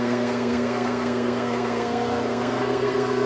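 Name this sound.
race car engine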